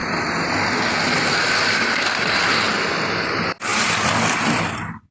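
Model train running close to the microphone: a steady rushing noise of motor and wheels on the rails. It breaks off for an instant a little before four seconds in, then stops abruptly about half a second before the end.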